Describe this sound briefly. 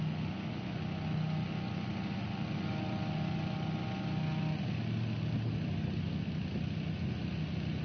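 Small petrol engines of portable water pumps running steadily at constant speed, pumping water out of a flooded barge.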